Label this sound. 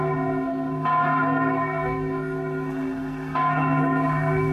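church bell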